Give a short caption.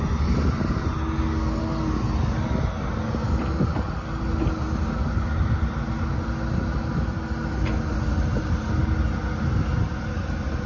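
Hitachi ZX75US-3 compact excavator's diesel engine running under load as the hydraulics swing and lift the boom and bucket.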